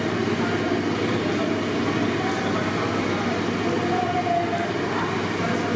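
Breaded chicken deep-frying in a large kadai of hot oil: steady sizzling and bubbling over a constant low rumble.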